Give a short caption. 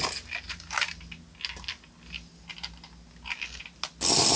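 Light clicks and crinkles of a plastic blister pack being handled.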